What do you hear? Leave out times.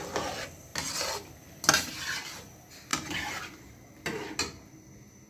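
Metal spoon stirring thick rice-and-milk kheer in a black kadai.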